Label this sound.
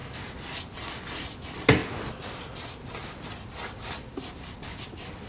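paintbrush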